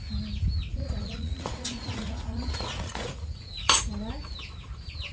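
Small birds chirping over and over in quick, falling chirps, with a single sharp clink about three and a half seconds in.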